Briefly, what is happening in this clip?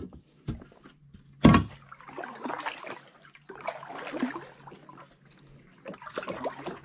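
Kayak paddle strokes.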